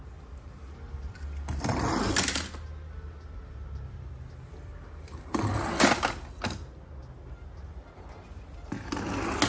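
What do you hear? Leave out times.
Small die-cast toy cars rolling down a corrugated plastic board into a box of other toy cars.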